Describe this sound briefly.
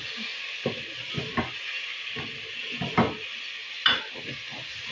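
Raw chicken pieces sizzling in hot oil with browned onions in an aluminium pressure cooker, stirred with a wooden spoon. A steady sizzle runs under irregular scrapes and knocks of the spoon against the pot.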